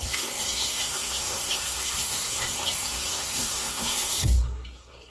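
Bathroom tap running in a steady rush for about four seconds, then shut off with a low thump.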